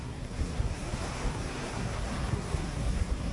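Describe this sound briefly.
Big sea waves breaking and washing in foam over shore rocks, with strong wind buffeting the microphone in a heavy, low rumble.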